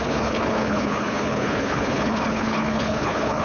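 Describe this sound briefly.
Case crawler excavator's diesel engine running steadily under load. Its pitch steps up and down several times as the machine is worked.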